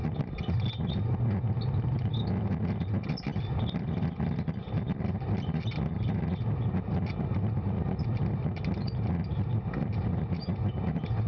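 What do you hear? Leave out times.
Off-road vehicle driving along a rough dirt trail: a loud, steady engine drone with scattered rattles and clicks over the bumps.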